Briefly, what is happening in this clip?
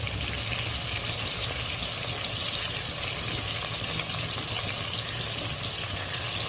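Turmeric-and-salt-coated prawns frying in hot mustard oil in a wok: a steady, dense sizzle.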